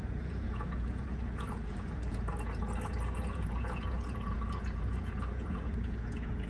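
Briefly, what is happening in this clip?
Blended rice milk pouring from a pitcher through a fine mesh strainer and trickling into a glass jar, a steady liquid trickle.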